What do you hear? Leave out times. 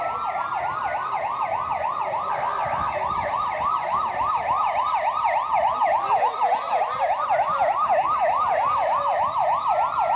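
Several emergency vehicle sirens sounding at once.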